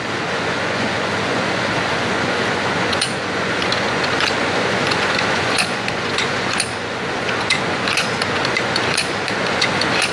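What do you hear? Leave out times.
Irregular sharp clicks and taps of tools and small metal parts on a Toyota 1UZ VVTi drive-by-wire throttle body being taken apart.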